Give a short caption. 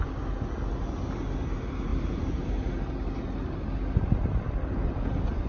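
The Power Stroke turbo diesel V8 of a 2008 Ford F450 bucket truck runs steadily with the PTO engaged, driving the hydraulic pump while the Altec telescopic boom is raised.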